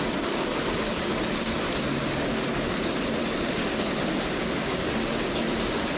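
Steady rain falling, an even hiss of drops on the ground around.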